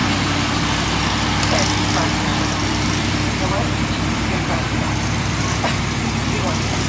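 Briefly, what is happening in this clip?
A steady, loud low engine hum from a motor running close by, with faint voices in the background.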